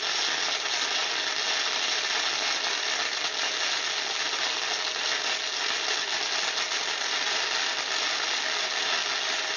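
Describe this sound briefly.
Electric welding arc running continuously while a bead is laid, a steady loud crackling sizzle with spatter.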